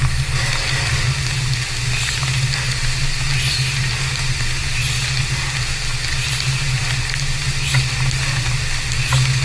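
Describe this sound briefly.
CNC vertical mill machining aluminium bars under flood coolant: a steady low hum from the running machine with a constant hiss of coolant spray and scattered light ticks.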